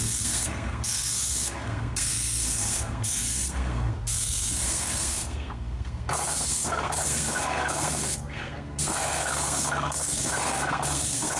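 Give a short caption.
Airless paint sprayer spraying stain onto wooden boards: a hiss from the spray tip in repeated short bursts, starting and stopping with each pull of the trigger, over a low steady hum.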